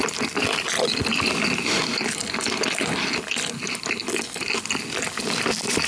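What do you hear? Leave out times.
Close-miked biting and chewing of thick cheese-pizza crust.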